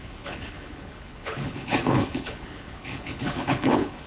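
Small kitchen knife cutting a tomato into wedges on a plastic board, with the tomato pieces being handled: two short bouts of soft cutting and scraping, about halfway through and near the end.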